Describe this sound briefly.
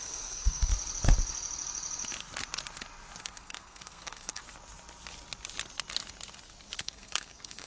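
A bus engine running with a heavy, low, steady drone.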